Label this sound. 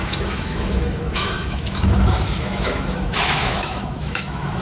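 cutlery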